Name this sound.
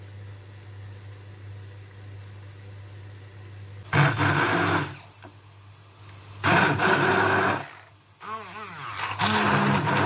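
immersion blender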